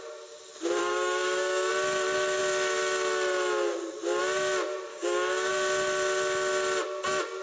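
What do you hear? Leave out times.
Chime steam locomotive whistles on a steam manifold blowing a chord, sounded over and over in long blasts and quick toots, each blast sliding in pitch as its valve opens and closes, with a steady steam hiss.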